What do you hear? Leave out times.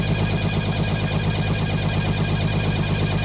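1976 Mercury inline-six outboard turned over on its electric starter with the spark plugs out.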